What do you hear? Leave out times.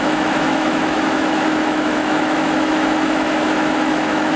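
Compact loader's engine running steadily as it carries a balled-and-burlapped spruce on its forks.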